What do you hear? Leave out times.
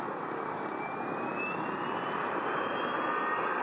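Twin rear-mounted Pratt & Whitney Canada PW306C turbofans of a Cessna 680 Citation Sovereign business jet spooling up for takeoff.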